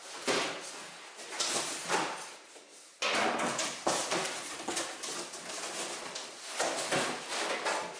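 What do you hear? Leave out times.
Cardboard delivery box being opened by hand: packing tape cut and pulled, flaps pushed open and the packed contents shifted, a steady run of scraping and rustling with many short knocks.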